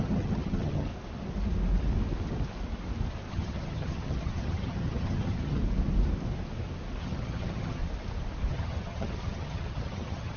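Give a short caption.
Heavy rain with low rolling thunder that swells a few times.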